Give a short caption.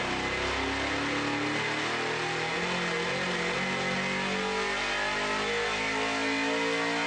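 Small-block Chevy 427 cubic-inch stroker V8 making a full-throttle dyno pull on a 175 shot of nitrous, its pitch rising steadily as it climbs through the revs.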